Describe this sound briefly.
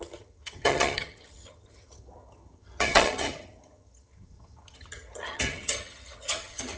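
A metal spoon clinking and scraping against a large metal plate while eating noodle soup, with chewing between the strokes.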